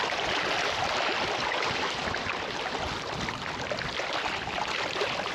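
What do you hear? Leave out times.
Small waves lapping and splashing against rocky riprap at the water's edge: a steady wash of water with many small crackling splashes.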